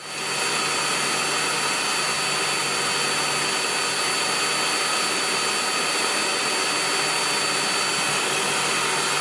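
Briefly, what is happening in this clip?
Electric drill in a drill stand running steadily, its twist bit drilling 2 mm holes through balsa for hinge-retaining pegs.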